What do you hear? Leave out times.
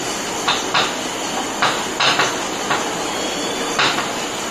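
Chalk writing on a blackboard: about nine short, sharp taps and brief scrapes at uneven intervals as letters are formed.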